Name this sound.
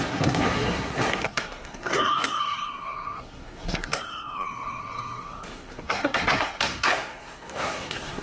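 doorbell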